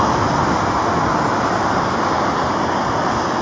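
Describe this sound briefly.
Jet engines of an Airbus A330 on short final and touching down.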